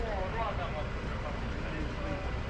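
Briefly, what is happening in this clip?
Steady low rumble of a city bus standing at a stop with its engine running, over street traffic.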